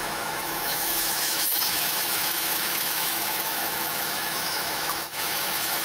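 Marinated prawns frying in hot coconut oil in a pan: a steady sizzling hiss, with a brief break about five and a half seconds in.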